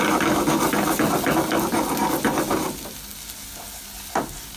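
A spatula stirring and scraping minced onion as it sizzles in oil in a saucepan, with rapid scraping strokes for about three seconds, then quieter frying and a single knock near the end.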